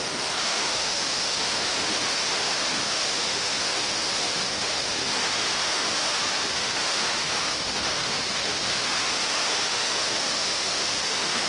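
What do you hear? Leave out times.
Freefall wind rushing over a helmet-mounted camera's microphone: a loud, steady roar of noise.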